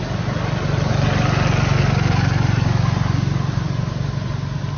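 A motorcycle engine passing by, growing louder to a peak about two seconds in and then slowly fading.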